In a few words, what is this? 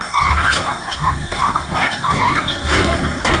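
chickens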